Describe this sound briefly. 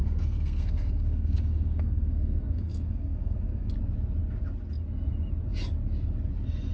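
Vehicle engine idling, a steady low hum heard inside the cab, with a few faint clicks over it.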